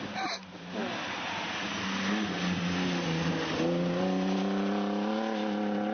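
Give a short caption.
BMW 3 Series rally car's engine revving hard, its note rising and falling as it accelerates, shifts and lifts through a sequence of passes. The sound breaks off and picks up again abruptly several times.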